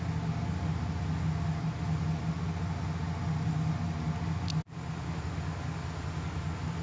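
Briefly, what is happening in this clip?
2009 GMC Sierra 1500 pickup's engine idling, a steady low hum.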